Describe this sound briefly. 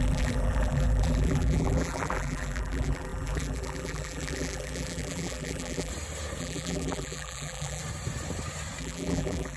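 John Deere 7410 tractor's diesel engine running under load as it pulls a grain drill.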